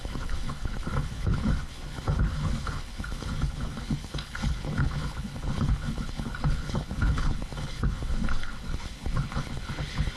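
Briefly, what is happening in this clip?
Sea kayak being dragged over wet sand by its bow. The hull scrapes and bumps along in frequent irregular knocks, heard through the deck the camera is mounted on, along with the puller's footsteps.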